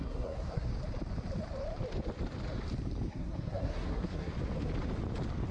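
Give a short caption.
Heavy wind rush over the action camera's microphone during a fast mountain-bike descent, with the rumble of tyres on a dirt trail underneath.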